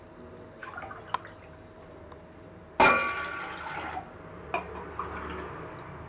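Water poured from a cup into a stainless steel pot, splashing onto the pot's bottom. The loudest pour starts suddenly about two and a half seconds in and fades over about a second, with smaller splashes and knocks around it.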